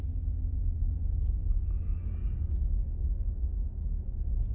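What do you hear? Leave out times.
Steady low engine and road rumble heard inside a moving vehicle's cabin.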